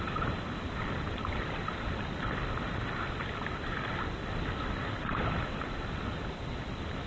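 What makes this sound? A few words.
water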